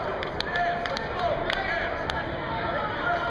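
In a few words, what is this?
whistle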